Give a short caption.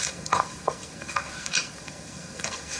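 Light clicks and knocks of a chainsaw crankcase assembly and its parts being handled and turned over.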